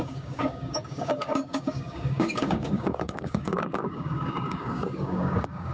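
Handling noise from a phone being picked up and moved around inside a van's cab: a run of irregular knocks, clicks and rubbing, over a steady low hum.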